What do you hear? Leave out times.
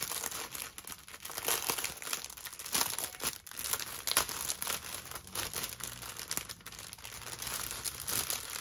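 Clear plastic bag packed with small zip packets of diamond-painting drills crinkling and rustling in irregular bursts as it is handled and its plastic is pulled open.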